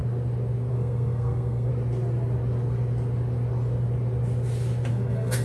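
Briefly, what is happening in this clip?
A steady low hum.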